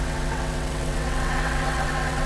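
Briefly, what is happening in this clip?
Steady electrical hum and hiss from a public-address sound system between chanted phrases, with no voice on it.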